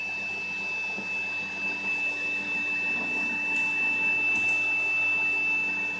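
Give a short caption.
Vacuum cleaner running steadily, drawing air through a homemade cyclone separator, a steady high whine over the rush of air.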